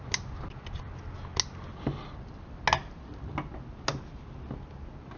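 A handful of sharp, separate clicks, spaced irregularly about a second apart with one quick double, from parts and hand tools being handled on an engine's coil packs.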